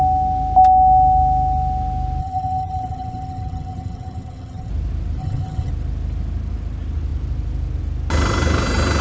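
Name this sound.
diesel engine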